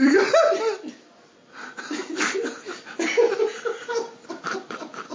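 People laughing: a loud burst of laughter in the first second, a brief pause, then quieter chuckling.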